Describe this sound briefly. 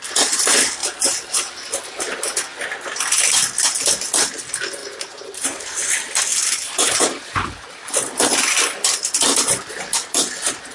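GraviTrax marble run with several marbles rolling and clattering through the plastic track pieces, heard as irregular bursts of rapid clicks.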